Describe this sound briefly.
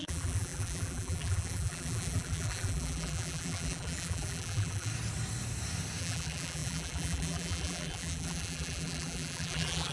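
Oxy-fuel gas torch flame hissing steadily over a low hum.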